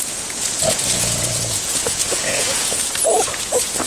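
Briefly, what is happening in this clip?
Terrier puppy making a string of short, squeaky grunts while playing, with paws and body scuffling on gravel.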